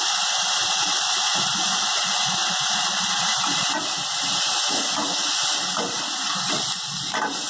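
Mixed vegetables sizzling as they are stir-fried in a stainless steel kadai, with a metal slotted spoon scraping and clicking against the pan a few times; the loudest knock comes near the end.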